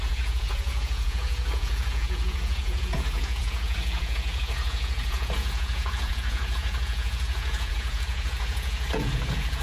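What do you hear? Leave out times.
Food frying in hot oil: a steady sizzle over a constant low hum.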